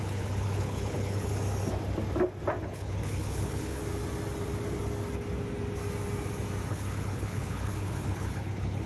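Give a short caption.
Diesel truck engine idling steadily with a deep, even hum.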